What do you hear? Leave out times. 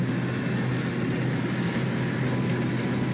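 Landini Legend 160 Top tractor's diesel engine running steadily as it pulls a grain trailer.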